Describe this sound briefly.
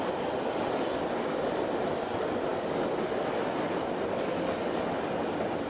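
London Underground Northern line trains running through the deep-level tube station: loud steady rail noise throughout.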